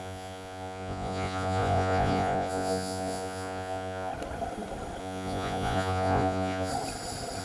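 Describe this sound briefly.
Scuba diver breathing through a regulator underwater: a short hiss on each breath in.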